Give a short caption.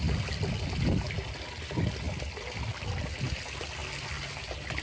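Water poured from a plastic bowl trickling and splashing over a mesh sack of cooked corn kernels in a concrete washtub, with hands rubbing the grains through the mesh to wash off their skins. A few louder bumps and splashes break in.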